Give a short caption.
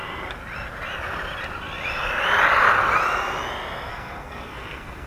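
Small battery-powered four-wheel-drive RC ATV's electric motor and gears whining, rising and falling with the throttle as it drives.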